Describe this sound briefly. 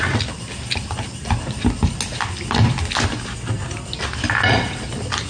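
Kitchen knife cutting through a cooked mud crab on a plate: scattered clinks and knocks of the blade against the shell and the plate.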